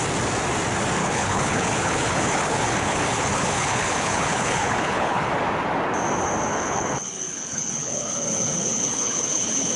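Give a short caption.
Shinkansen trains running through stations at high speed, a loud, dense rush of air and wheel noise.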